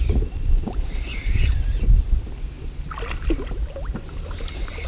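Water sloshing and lapping against a small inflatable PVC boat, with a steady low rumble and scattered light knocks.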